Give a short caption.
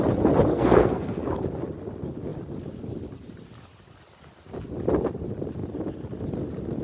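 Wind buffeting the microphone in gusts.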